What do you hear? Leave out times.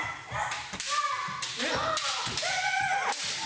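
Several kendo fencers shouting kiai, overlapping one after another, while bamboo shinai clack sharply together and feet stamp on the wooden floor.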